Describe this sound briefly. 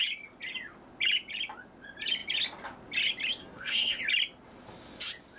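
Pet budgerigars chattering in their cage: a dense, continuous run of short chirps and squawks.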